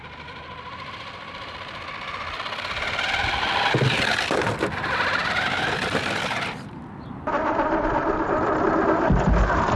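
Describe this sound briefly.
A 1/10-scale RC car's motor whining and its tyres rolling on rough tarmac, growing louder as it speeds toward the jump ramp. There are a few sharp knocks.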